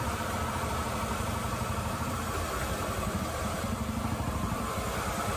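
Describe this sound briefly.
A motor vehicle's engine idling close by, a steady low rumble.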